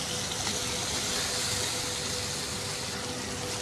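Chicken karahi simmering in its oily masala gravy in a wok, a steady even sizzle with a faint steady hum underneath.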